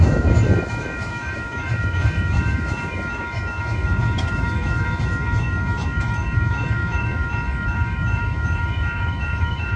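Level crossing bell ringing steadily over the low rumble of a freight train's tail end rolling away, the rumble dropping after about a second. The bell keeps ringing after the train has cleared, a sign of a crossing malfunction.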